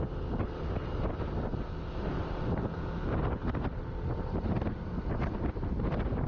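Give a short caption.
Heavy wind buffeting on the microphone of a moving motorcycle, with the engine's note running faintly underneath and drifting slowly in pitch.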